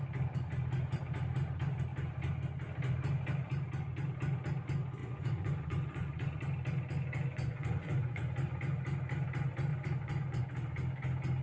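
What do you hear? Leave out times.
Suzuki Samurai motorcycle's two-stroke single-cylinder engine idling steadily on its stand, an even exhaust beat that does not rise or fall.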